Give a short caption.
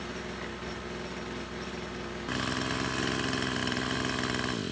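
Brush cutter's small engine running steadily.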